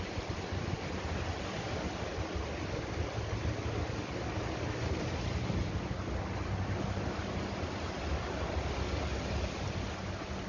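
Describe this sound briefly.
Steady rushing noise of a four-wheel-drive car driving through floodwater: tyres churning water, air buffeting the microphone, and a low engine hum underneath.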